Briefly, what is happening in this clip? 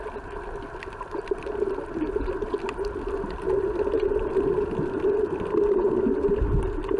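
Underwater sound picked up through a snorkeler's camera.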